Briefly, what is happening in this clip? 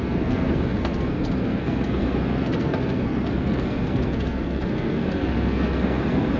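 Highway traffic: heavy vehicles running past with a steady engine rumble and tyre noise.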